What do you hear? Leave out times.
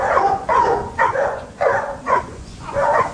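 A dog barking over and over, the barks following one another closely throughout. It is a dog in protection training barking at a decoy with a bite sleeve.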